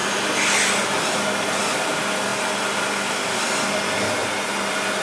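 CNC milling machine running during a milling job: a steady mechanical hum with a constant tone, and two brief rushes of hiss, about half a second in and near the end.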